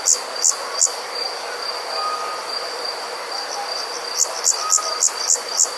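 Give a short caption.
Summer night insect chorus.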